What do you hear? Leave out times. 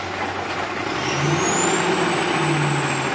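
Front-loading garbage truck lifting a dumpster over its cab.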